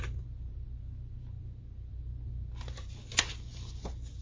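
A paper picture book being handled: faint rustles, then one sharp paper sound about three and a half seconds in as a page is turned. A steady low hum runs underneath.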